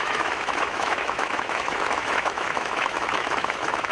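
Crowd applauding: many hands clapping at once in a dense, even patter.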